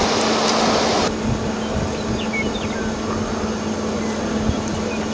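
Storm-chase van driving slowly along a muddy, hail-covered dirt road: a steady engine hum over a low rumble, with a hiss that cuts off abruptly about a second in.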